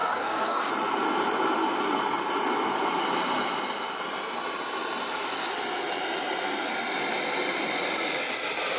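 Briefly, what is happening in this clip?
A weak, distant FM station on 89.6 MHz through a small full-band radio receiver's speaker: mostly steady static hiss, with faint programme audio fading in and out beneath it. The signal is a sporadic-E skip from a station too weak to identify.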